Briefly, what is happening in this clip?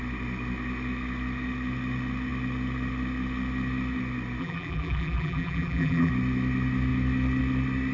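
Paramotor engine and propeller running steadily under power, heard close up from on board.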